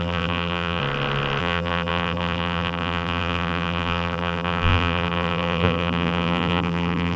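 Portable Bluetooth thermal printer feeding paper as it prints, its motor making a steady buzzing hum. The hum changes in tone about six and a half seconds in and stops suddenly near the end as the print finishes.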